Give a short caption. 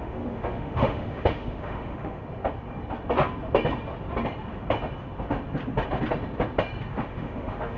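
Passenger train coach running along the track, heard from its open doorway: a steady rumble of wheels on rail, broken by frequent irregular clicks and knocks from the wheels over the rails.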